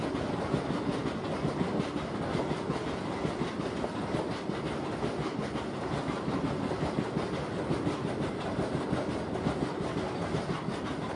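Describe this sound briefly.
Fully loaded BOXN open freight wagons rolling past at speed: a steady rumble with the wheels clattering continuously over the rails.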